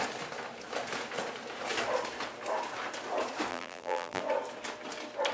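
Newborn French bulldog puppies making short, irregular squeaks and whimpers, with soft rustling and shuffling as they nurse at their mother and settle on the blanket.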